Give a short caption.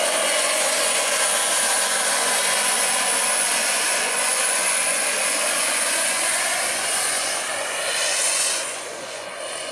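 Large turbine-powered RC scale EC-120 helicopter in flight: the model gas turbine's steady high whine over the rotor noise. It grows louder as the helicopter passes close and the pitch sweeps with the pass.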